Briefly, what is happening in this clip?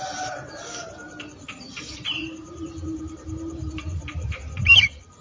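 Caged oriental magpie-robin (kacer) singing: scattered whistled and chirping notes with a few sharp, loud calls.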